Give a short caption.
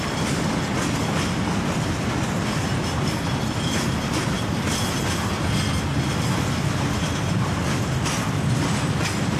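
Loaded covered hopper cars of a CSX freight train rolling past a grade crossing: a steady heavy rumble with the wheels clacking over the rail joints.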